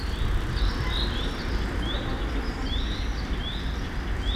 all the mornings of the ... - jun 8 2013 saturday 09:19